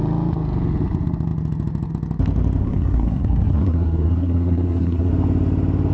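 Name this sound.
ATV engine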